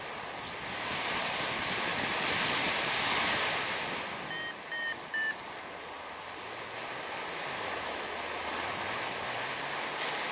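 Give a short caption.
Wind rushing over the microphone in paraglider flight, surging and easing in waves.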